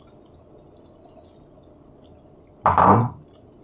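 A metal ladle clanks once against the side of an aluminium cooking pan about three seconds in, as the vegetables are stirred; before that, only quiet room noise.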